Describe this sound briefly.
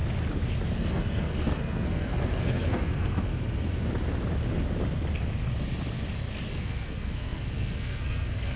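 Wind buffeting the microphone over a BMW F800 motorcycle's parallel-twin engine running steadily while riding a dirt track, with scattered knocks and rattles from the rough surface.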